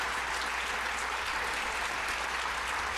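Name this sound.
applause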